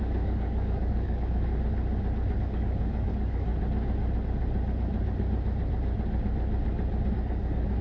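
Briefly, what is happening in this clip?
Light single-engine aircraft's piston engine idling steadily with the propeller turning, heard from inside the cockpit.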